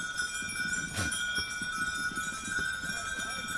Επαρ.Οδ. Αμυνταίου-Καστοριάς, Αετός, Ελλάδα - Bells
Bells In Aetos Greece
Αποκεντρωμένη Διοίκηση Ηπείρου - Δυτικής Μακεδονίας, Ελλάς, July 2021